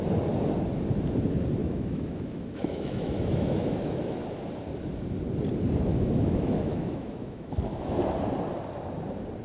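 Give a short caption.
Sea waves washing on a shingle beach.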